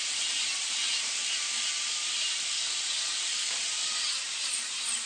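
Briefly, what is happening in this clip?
Small electric angle grinder running continuously with its disc pressed against wood, grinding and smoothing the curved surface of a wooden stair volute: a steady high hiss of abrasion over a constant motor whine.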